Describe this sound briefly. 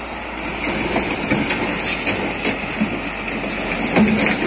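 Diesel truck engine revving repeatedly under heavy load as it hauls an overturned tanker truck with a steel cable, its pitch rising and falling with each rev.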